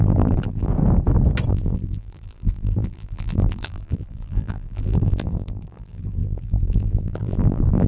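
Ice axe picks striking waterfall ice, a string of sharp, irregular knocks a few per second, over loud rustling close to the microphone.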